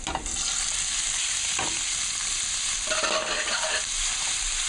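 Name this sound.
frying food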